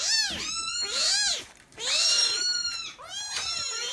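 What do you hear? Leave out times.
Cat purring faintly while being stroked.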